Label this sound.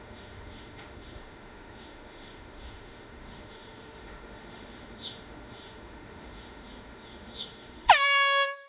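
air horn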